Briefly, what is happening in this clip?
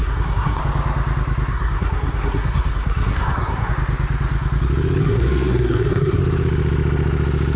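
Triumph Thruxton 1200's parallel-twin engine through Vance & Hines exhausts, idling with an even pulse.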